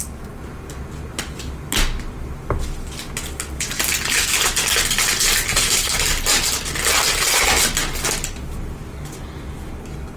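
A sharp click about one and a half seconds in, then a foil trading-card pack wrapper crinkling and tearing as it is opened by hand, for about four seconds before it dies away.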